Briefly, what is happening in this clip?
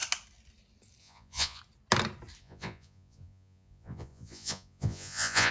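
Double-sided tape being pulled off a dispenser and torn into strips, in irregular short rips, with taps and rubbing as the strips are pressed down onto paper.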